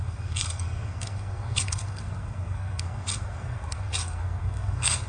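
Fire striker scraped again and again, about a dozen short high-pitched rasps at an uneven pace, the loudest near the end, as sparks are thrown into tinder to light a Christmas tree.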